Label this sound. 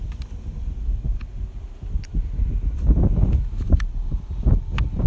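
wind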